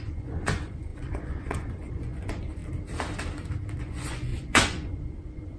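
A cat pawing at and dragging a plastic packet across a wooden tabletop: faint rustles and light taps, then one sharper tap about four and a half seconds in as the packet comes down off the table.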